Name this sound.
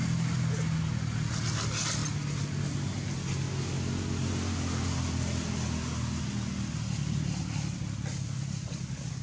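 vehicle engine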